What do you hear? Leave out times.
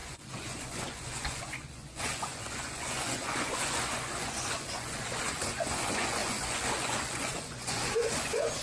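Water sloshing and splashing from a large plastic bag of water pressed down onto a sleeping person's face.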